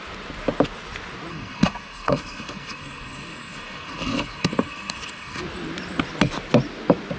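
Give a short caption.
Round hinged plastic bait box being handled on a wooden table: its lid clicking open and shut and the box knocking on the boards, giving irregular sharp clicks and knocks.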